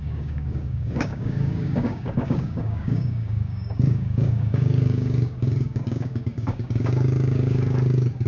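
An engine running steadily and growing louder about four and a half seconds in, with knocks and clatter from the plastic washing machine being moved and handled.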